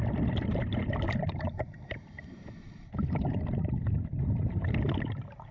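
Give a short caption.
Scuba diver breathing through a regulator underwater, heard from close by.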